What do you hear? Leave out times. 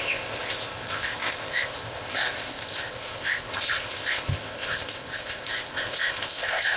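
Shiba Inu dogs on the move on concrete: quick ticking of footsteps and claws, with a few short whimpers.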